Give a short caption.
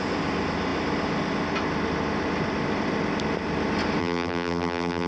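Caterpillar 374F tracked excavator's Cat C15 ACERT diesel running steadily under load, with a droning hum and hydraulic whine as the machine crawls slowly along a low-loader trailer.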